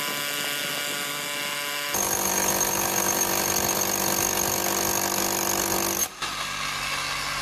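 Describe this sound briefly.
Würth BMH 40-BL brushless SDS-max hammer drill drilling into concrete with a 30 mm bit, heard as a steady electric buzz.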